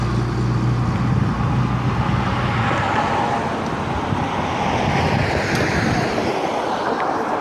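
Road traffic passing on the street, a vehicle's noise swelling and fading, with wind buffeting the microphone.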